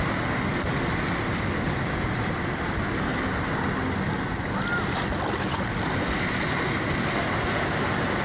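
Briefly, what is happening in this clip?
Small sea waves washing in and lapping over a rocky shore: a steady wash of surf, with a couple of brief sharp clicks.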